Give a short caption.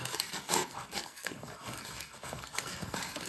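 Several dogs eating wet food out of plastic slow-feeder bowls: an irregular run of licks and chews with small knocks.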